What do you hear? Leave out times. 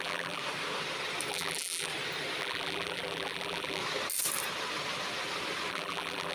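Small stone beads clattering onto a handheld magnet block in two brief rattles.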